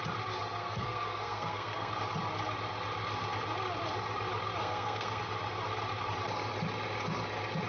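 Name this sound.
machine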